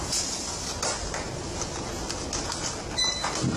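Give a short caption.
Plastic parts of a kids' ride-on toy truck being handled and fitted: the black plastic roof light bar clicking and knocking against the hard plastic body, many short irregular clicks, with rustling of plastic sheeting.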